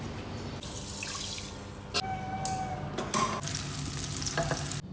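Kitchen work: a sharp, briefly ringing clink of a dish or utensil about two seconds in, a few lighter knocks, then running water hissing that cuts off suddenly near the end.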